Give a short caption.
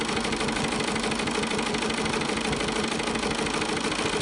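Bernina 790 sewing machine stitching steadily at medium speed while free-motion quilting small pebble circles.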